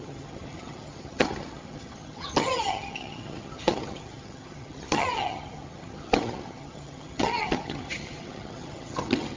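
A tennis rally: racket strings strike the ball about every second and a quarter, around seven hits in all. Most hits carry a short grunt from the player that falls in pitch.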